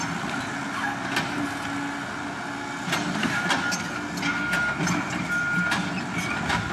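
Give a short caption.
Cat 312CL hydraulic excavator's diesel engine running steadily under load as it works a dirt pile, with repeated knocks and clatters from the bucket and short high-pitched tones coming and going.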